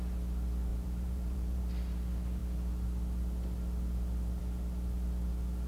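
Steady low electrical hum with a faint hiss: mains hum in the audio feed.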